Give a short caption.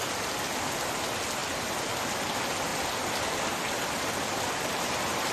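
Heavy rain falling in a steady, unbroken downpour.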